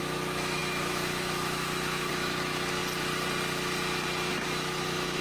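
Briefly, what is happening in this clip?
A small engine running steadily at a constant idle: an even, unchanging hum.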